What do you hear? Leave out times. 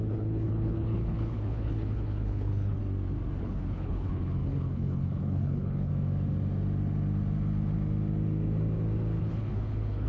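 BMW R nineT's air/oil-cooled boxer twin running under way, its pitch rising and falling through the gears.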